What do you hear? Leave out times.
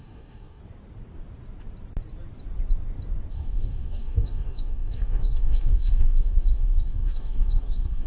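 Outdoor bush ambience.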